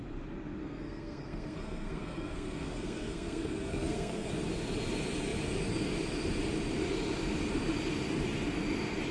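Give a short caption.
Athens Metro Line 3 train running through a tunnel, heard from inside the car.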